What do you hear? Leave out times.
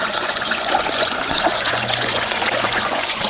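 Mountain stream running over rocks: a steady rush and trickle of flowing water.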